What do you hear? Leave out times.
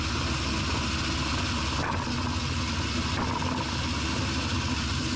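A car driving, heard from inside the front wheel well: steady road, tyre and engine noise with a few sudden knocks from the front suspension. The spring on the universal coilover sleeve is in total coil bind, which causes the hard knock.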